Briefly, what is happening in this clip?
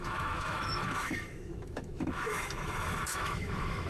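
Yanmar 2GM two-cylinder marine diesel turned over slowly by hand crank, with clicks and knocks from the crank and engine and a repeated hiss of air escaping on the front cylinder. The engine turns too easily and is losing its compression, which the owner puts down to a leaking valve or head gasket.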